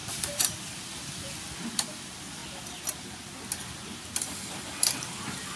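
Metal tongs clicking against a wire grill rack as marinated quail are laid on it: a handful of sharp, irregular ticks spaced a second or so apart, over a low steady rumble.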